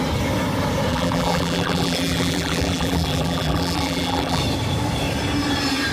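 Intermodal freight cars carrying truck trailers rolling past at speed: steady, loud noise of steel wheels on rail, with faint high wheel squeals coming and going.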